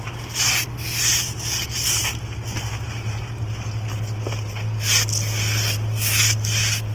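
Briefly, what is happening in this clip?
Hand brush scrubbed back and forth over a brick wall with freshly raked mortar joints, sweeping off the leftover mortar dust in repeated rasping strokes.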